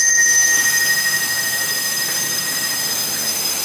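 Small altar bell struck once: a bright ring whose high overtones fade quickly, leaving one clear tone that dies away over about three seconds. It marks the priest's genuflection at the consecration of the Mass.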